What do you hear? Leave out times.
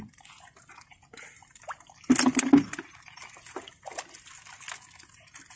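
Handling noises from a wet net crab trap being worked open by hand: faint scattered clicks and drips.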